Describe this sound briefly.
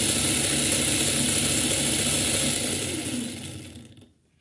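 775 DC motor switched on and driving the homemade sprocket and motorcycle chain, a loud steady mechanical whir with a hum underneath.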